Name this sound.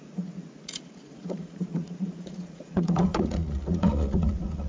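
kayak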